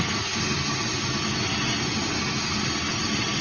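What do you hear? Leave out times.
Sandblasting gun blasting glass media at a metal part inside a plastic-tub blast cabinet, a steady hiss with a dust vacuum running.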